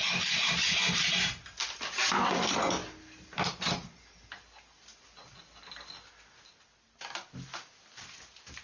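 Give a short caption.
Hacksaw cutting through a copper plate held in a bench vice.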